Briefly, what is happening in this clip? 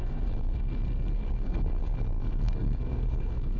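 Steady in-cabin road and engine noise from a car driving at speed on a highway, picked up by a dashcam.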